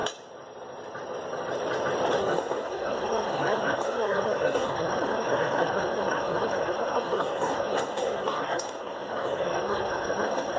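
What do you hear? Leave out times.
Water boiling in a stainless steel pot, a steady bubbling hiss.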